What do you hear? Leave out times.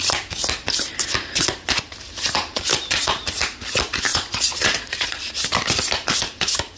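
A deck of tarot cards being shuffled by hand.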